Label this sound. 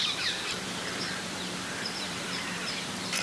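birds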